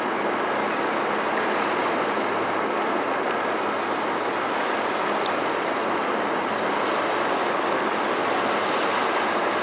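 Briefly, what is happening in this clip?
Steady rushing of river water and wind as a small cargo ship passes close by, with a faint low engine hum underneath.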